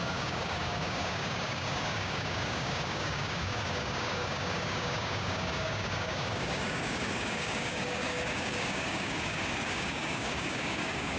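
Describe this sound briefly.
Muddy flash-flood water rushing past in a steady torrent.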